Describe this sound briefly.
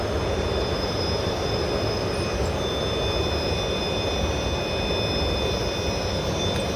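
RC rock crawler's Holmes Hobbies Revolver V2 brushless motor and ESC whining at crawl speed, a steady high-pitched whine of several tones over a steady rush of noise.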